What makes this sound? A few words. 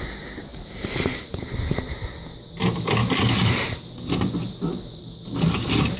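VCR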